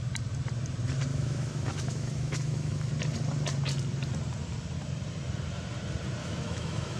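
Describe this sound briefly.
Motor vehicle engine running close by with a steady low hum.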